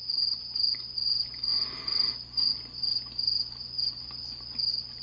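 Cricket chirping: a high, pulsing trill at about two pulses a second, which cuts off suddenly at the very end.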